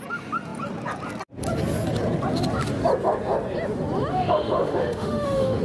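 Tibetan mastiffs barking and whimpering over steady crowd chatter, starting about one and a half seconds in, after a brief break in the sound.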